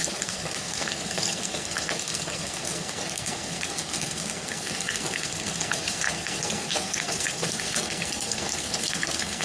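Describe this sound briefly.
Steady rain falling on paving stones and puddles: a continuous hiss with many sharp ticks of individual drops striking nearby.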